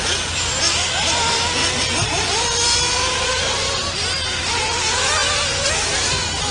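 Several nitro-powered RC racing cars running on the track, their small engines revving up and down as overlapping rising and falling whines.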